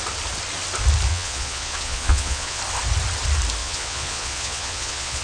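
Underwater reef ambience: a steady fine crackle with scattered tiny clicks, typical of a reef's snapping shrimp. A few low dull thumps come between about one and four seconds in.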